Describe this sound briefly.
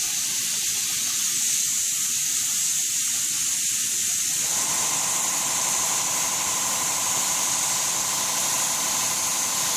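Compressed-air spray gun hissing steadily as it sprays mahogany shader.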